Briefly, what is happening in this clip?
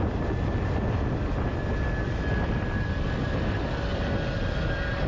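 Large tractor engine running under load while pulling a cultivator.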